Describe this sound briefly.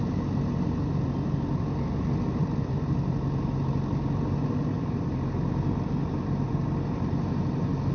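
A JCB 3DX backhoe loader's four-cylinder diesel engine running at a steady, even pitch while the backhoe arm works.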